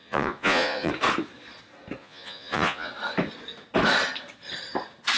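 Hard, sharp breaths and gasps from a woman doing burpees, with thuds of her feet and hands landing on a rubber floor mat. The sounds come irregularly, about one every half second to a second.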